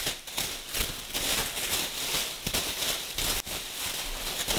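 Clear plastic packing film crinkling and rustling loudly as it is pulled out of a box by the handful and thrown aside, with dense irregular crackles.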